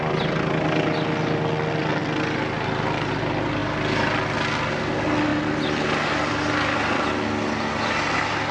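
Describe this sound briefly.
Eurocopter EC145 police helicopter flying low overhead, its turbine and rotor sound steady and loud.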